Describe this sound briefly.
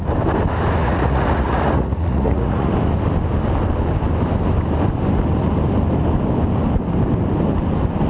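A boat's 90 hp outboard motor running steadily at speed, a constant low drone under heavy wind noise buffeting the microphone.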